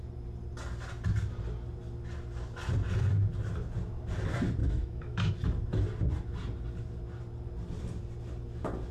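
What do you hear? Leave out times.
Pliers and a protective pad being handled and set on a metal bathtub spout.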